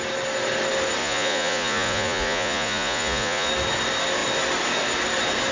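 Corded upright wet-dry floor cleaner (vacuum mop) running steadily, a continuous motor hum with a steady high whine.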